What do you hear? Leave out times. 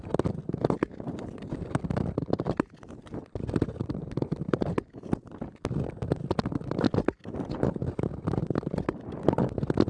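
Ice skates gliding and scraping over rough natural ice: a dense crackle of many small clicks over a low rumble, dipping briefly a couple of times.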